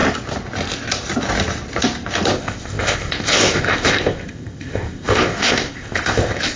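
Crinkling and crackling of a kraft-paper ration bag being handled as its pull-tab tear strip is ripped open, with a longer, louder rip about three and a half seconds in.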